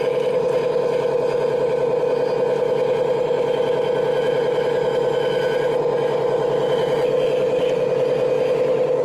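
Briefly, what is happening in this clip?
Large-scale radio-controlled Caterpillar hydraulic excavator running as it crawls on its tracks onto a lowboy trailer: a loud, steady mechanical whine that holds one pitch throughout.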